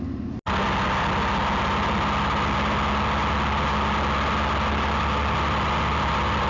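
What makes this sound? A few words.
motorcycle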